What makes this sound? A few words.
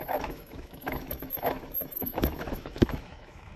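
knocking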